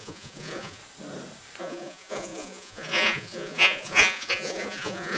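Working cocker spaniel puppies growling and yapping in play as they tussle over rope toys. A run of short growls builds up, with the two loudest, sharpest yaps about four seconds in.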